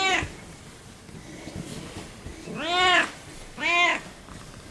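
Domestic cat meowing: short calls that each rise and fall in pitch, coming in two pairs, one near the start and one a little past the middle.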